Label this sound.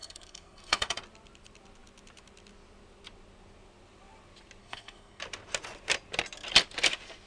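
VHS cassette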